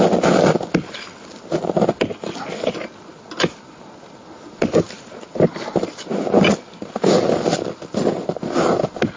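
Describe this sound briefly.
A hatchet chopping into river ice: many irregular sharp blows with crunching and scraping of broken ice, opening a hole to reach the water.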